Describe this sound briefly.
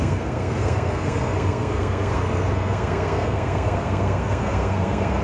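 Inside an MTR Island Line M-train (Metro-Cammell electric multiple unit) car running through the tunnel between stations: a steady, loud rumble of wheels on rail and traction equipment with a low hum.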